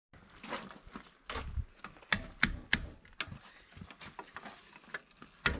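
Hammer striking a chisel or drift against a car's gearbox casing: sharp metal strikes, three in quick succession about two and a half seconds in and more near the end, with scraping in between, knocking loose a piece that has been cut with an angle grinder.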